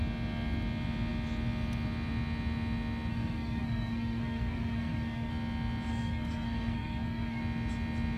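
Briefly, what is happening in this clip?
Cabin noise of a Boeing 737-800 on takeoff: its two CFM56-7B engines at takeoff thrust give a loud, steady drone over a heavy rumble from the wheels on the runway.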